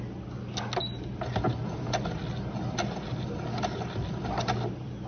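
Domestic electric sewing machine stitching slowly in reverse to backstitch: a low steady hum with irregular sharp clicks of the needle and mechanism.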